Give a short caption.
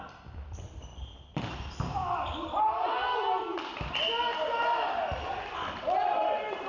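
Indoor volleyball rally: several sharp hits of hands and arms on the ball, with players' voices calling out over them, all ringing in a large sports hall.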